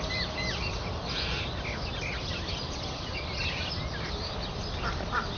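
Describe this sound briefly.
Small birds chirping.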